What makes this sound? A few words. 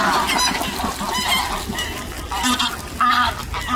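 goose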